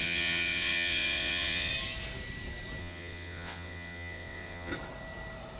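A train passing through a station and fading away. Its low rumble dies down while several high ringing tones from the wheels and rails fade out in the first two seconds. A faint steady high tone and a couple of light clicks remain.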